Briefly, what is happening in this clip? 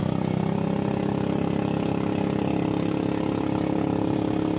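Engine of a motorized outrigger boat (bangka) running steadily under way, a constant even drone.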